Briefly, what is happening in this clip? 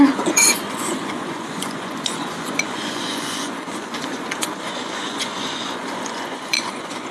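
Metal forks clicking against glass bowls at scattered moments, with noodle slurping and mouth sounds of eating.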